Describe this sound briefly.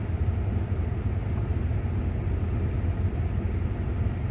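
Car engine running with a steady low hum, heard from inside the cabin.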